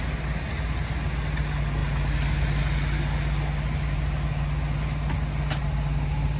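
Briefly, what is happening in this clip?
A vehicle engine idling steadily, with a few light knocks as an aluminium loading ramp is handled.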